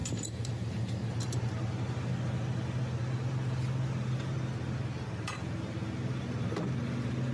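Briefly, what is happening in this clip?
A workshop machine running with a steady low hum while metal parts clink sharply now and then.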